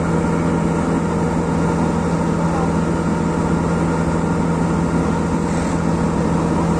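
Combine harvester running steadily while unloading paddy through its auger spout: a loud, even machine drone with a steady low hum.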